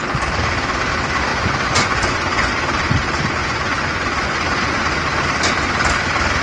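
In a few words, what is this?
tractor engine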